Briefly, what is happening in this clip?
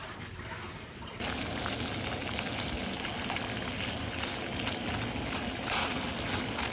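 Water boiling hard in a steel pot.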